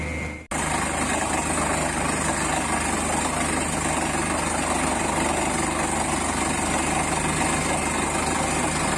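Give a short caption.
Truck-mounted borewell drilling rig running at the borehole: a steady diesel engine and compressor drone under a loud rushing hiss.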